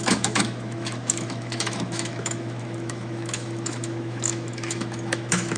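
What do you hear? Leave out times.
Steady low hum of running equipment.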